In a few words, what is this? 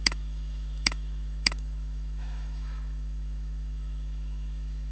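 computer mouse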